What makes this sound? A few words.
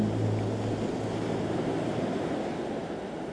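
ocean waves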